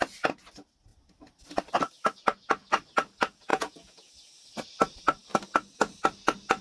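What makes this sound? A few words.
wood chopping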